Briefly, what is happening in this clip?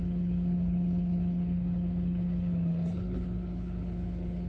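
Kubota M6 tractor's diesel engine running steadily, heard inside the cab. Its hum swells a little while the hydraulics angle the wing plow to the left.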